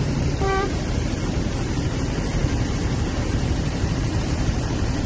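A vehicle driving through deep floodwater, heard from inside the cab: a steady low rumble of the engine mixed with water washing against the wheels and body.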